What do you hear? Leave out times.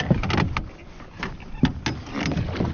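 A hooked salmon thrashing and splashing at the surface as it is netted beside a boat, with water sloshing and repeated sharp knocks against the boat.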